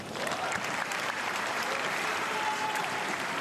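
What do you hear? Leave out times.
Tennis play on an indoor hard court.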